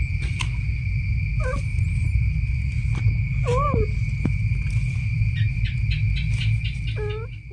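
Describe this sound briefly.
A steady high insect drone, like crickets, with a few short gliding calls and scattered light clicks and rustles from the cats scuffling on the mat.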